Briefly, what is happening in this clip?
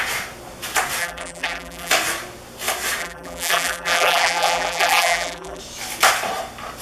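Kitchen knife chopping summer squash on a plastic plate.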